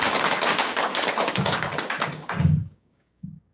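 Audience applause: a dense patter of hand claps that cuts off suddenly about three seconds in, with a low thump just before it stops.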